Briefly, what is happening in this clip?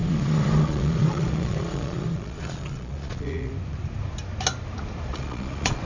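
A few sharp metal clicks and taps as the cylinder barrel of a Yamaha V80 two-stroke engine is worked over the piston and down the crankcase studs, over a steady low hum.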